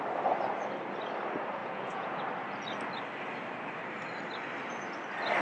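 Steady outdoor background noise with scattered faint, short high chirps; it grows louder near the end.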